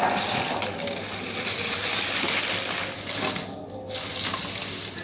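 Straw-and-wood fire crackling and sizzling in a clay chulha under a cooking pot, with the rustle of dry straw being pushed into the flames; it fades gradually.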